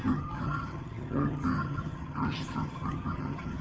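A man speaking in a low voice in short phrases with pauses.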